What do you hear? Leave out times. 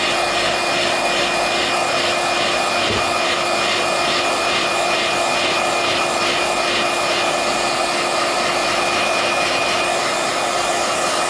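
iTeraCare terahertz wand's built-in fan blowing steadily, an even rush of air with a low hum and a high whine.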